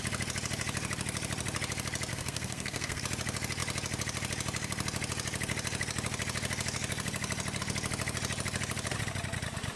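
Honda GX670 670cc air-cooled V-twin petrol engine running steadily on a test bench, its firing pulses even. In the last second its note breaks up as it begins to stop.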